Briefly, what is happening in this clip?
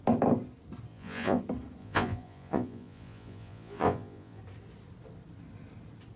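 Kitchen handling sounds: several sharp knocks as a glass and a baking tray are set down on a counter.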